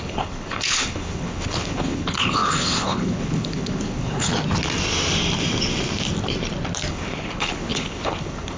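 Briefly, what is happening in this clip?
A person eating close to the microphone: biting and chewing food, with scattered crunches and wet clicks.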